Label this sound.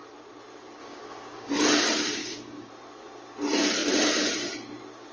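sewing machine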